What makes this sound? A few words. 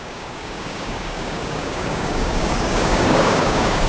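wind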